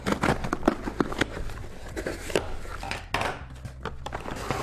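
Scissors blades clicking and scraping as they slice the packing tape on a cardboard box, then the cardboard flaps being pulled open with rough scraping and tearing.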